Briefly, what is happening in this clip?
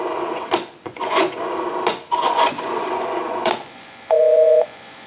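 Western Electric 554 rotary dial pulsing out a number, heard as a run of uneven clicks over the phone line.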